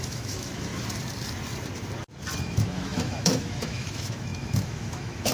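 Busy street-stall background din of chatter and traffic, briefly cut off about two seconds in, then a few sharp clinks as food is assembled on a steel counter.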